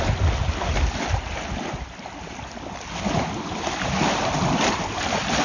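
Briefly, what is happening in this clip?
Small waves lapping and washing onto a sandy river beach, the sound swelling and easing.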